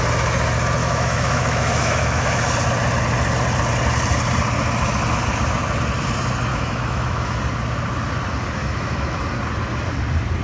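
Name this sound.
freight train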